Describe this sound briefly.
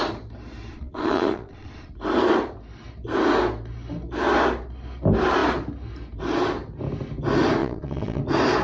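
A large clear balloon being blown up by mouth.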